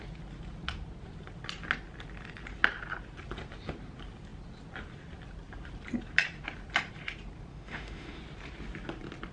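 Handling noise from a clear plastic waterproof phone pouch as a lanyard cord is threaded onto it: soft plastic rustling with irregular sharp little clicks and ticks, the sharpest about two and a half seconds in and again around six to six and a half seconds in.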